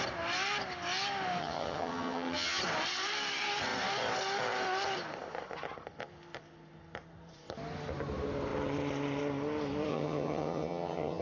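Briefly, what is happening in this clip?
Nissan S13 drift cars sliding sideways, their engines revving up and down hard with the driver's throttle over the hiss and squeal of spinning tyres.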